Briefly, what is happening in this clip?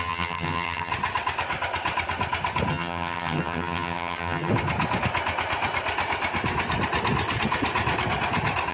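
VST Shakti power tiller's single-cylinder diesel engine running steadily under load while it pulls a seed planter through the soil.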